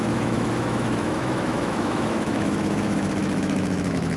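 Electric RC car's drive motor and gears running with a steady low hum, the pitch sagging and dying away near the end as the car slows to a stop.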